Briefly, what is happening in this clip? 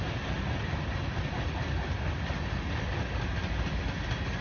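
Mixed freight train cars (flatcars, covered hoppers, boxcars, a tank car) rolling steadily past: a continuous rumble of wheels on rail.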